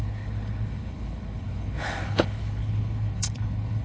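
A single breath drawn on a joint about two seconds in, followed by a small click and another faint click a second later, over a steady low hum.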